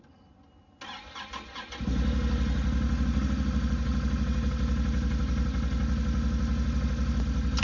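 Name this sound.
ATV engine, winch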